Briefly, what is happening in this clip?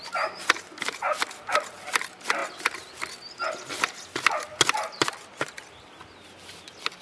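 Long-handled grass shears snipping through grass.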